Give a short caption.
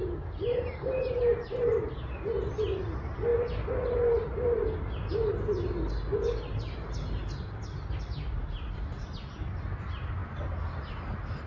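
Birds calling.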